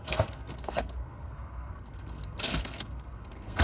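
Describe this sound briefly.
Groceries being loaded into a car's rear cargo area: irregular knocks and thumps as bags and boxes are set down, plastic bags rustling and a key fob jangling, over a steady low rumble.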